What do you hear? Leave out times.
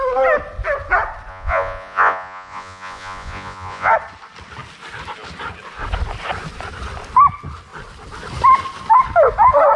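A pack of deer-hunting hounds bawling as they run a deer's track.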